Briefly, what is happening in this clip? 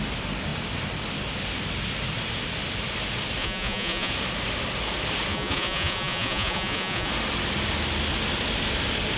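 Steady rush of a large stone fountain's water splashing into its basin, with city traffic behind.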